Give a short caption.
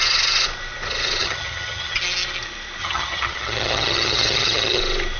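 Milling machine spindle running as a short screw-machine-length drill spot-drills a cast iron casting.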